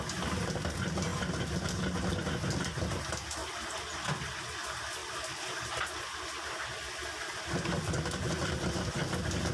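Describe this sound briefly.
Gas wok burner running under a wok of chili crab in sauce: a steady hiss with a low rumble that swells and drops away several times.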